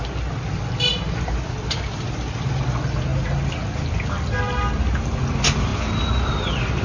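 Street traffic running with a steady low rumble, a short car horn toot a little past the middle, and a few sharp clicks.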